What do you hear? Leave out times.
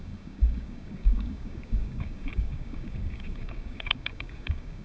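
Muffled underwater sound through a GoPro's waterproof housing.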